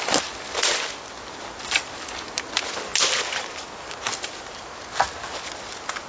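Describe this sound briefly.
Dry sticks knocking and clattering against one another as they are laid onto a stick A-frame shelter: a handful of sharp wooden cracks.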